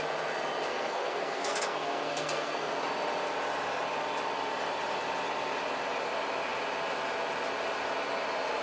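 Kubota 75 hp tractor's diesel engine running steadily under load while it pulls a rotary tiller through weedy ground, heard from inside the cab. A couple of short clicks come about two seconds in.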